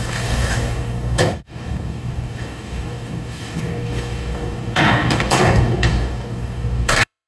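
Aluminium baking trays clattering and scraping against an oven's wire rack as they are slid in: a few short knocks, the busiest cluster about four and a half to six and a half seconds in, over a faint steady hum.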